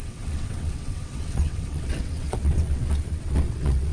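Car driving along a rough dirt road: a steady low rumble, with a few light knocks.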